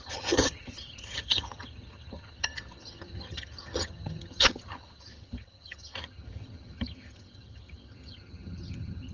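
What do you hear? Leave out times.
A person biting and chewing pieces of bone-in cold spiced chicken, close to the microphone: irregular crunches and clicks.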